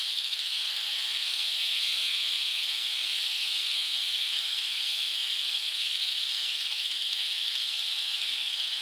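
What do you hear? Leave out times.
Chicken steaks sizzling steadily in hot oil in a frying pan.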